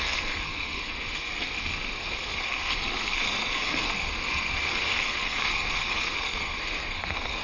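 Whitewater river rapids rushing steadily around a kayak, opening with a wave splashing over the camera.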